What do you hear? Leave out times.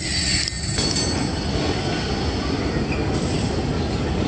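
Freight train cars rolling across a timber trestle: a steady low rumble of wheels on the rails.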